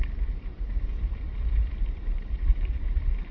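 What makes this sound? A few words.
wind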